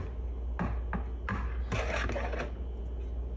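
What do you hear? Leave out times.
Wire kitchen tongs clicking and knocking against a griddle and a mixing bowl while bread is handled and dipped in French-toast batter, with a few short wet rustles.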